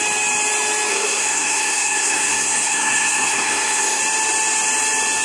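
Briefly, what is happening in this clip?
Electric hand mixer running steadily, its two wire beaters whisking batter in a metal pot, with a constant motor whine.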